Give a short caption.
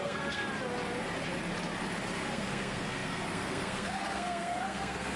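Small mine train running steadily along narrow-gauge rails through a rock tunnel, with continuous running noise from its wheels and track.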